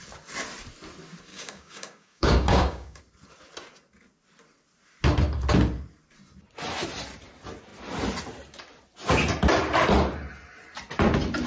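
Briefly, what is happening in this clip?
Unpacking a cardboard box by hand: foam packing blocks rubbing and squeaking, cardboard flaps moving, and heavy steel implement-lift parts being set down and knocking together. The sounds come in irregular bursts with short pauses.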